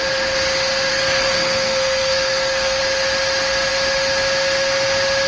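WT130 Dyna Tearor homogenizer running at high speed with its probe in a beaker of oil and water, dispersing them into a cream: a loud, steady high whine over a dense hiss.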